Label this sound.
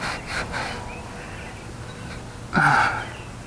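cloth rubbing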